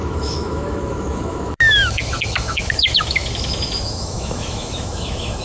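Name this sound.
Java sparrow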